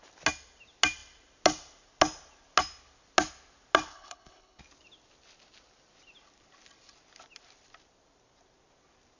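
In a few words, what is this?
axe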